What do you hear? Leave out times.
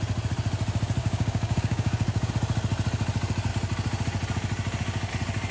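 Yamaha WR250R's single-cylinder four-stroke engine idling steadily.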